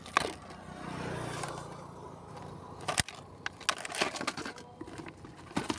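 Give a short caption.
Handling noise close to the microphone: scattered sharp clicks, crackles and crinkling as hands work with the fishing tackle.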